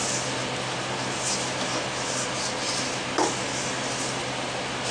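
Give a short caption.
Wooden spoon working stiff bread dough in a stainless steel mixing bowl, with faint scraping and four sharp knocks against the bowl.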